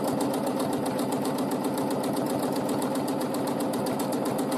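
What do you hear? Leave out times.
Domestic sewing machine running steadily at speed while free-motion quilting, a fast, even run of stitches over a constant motor hum.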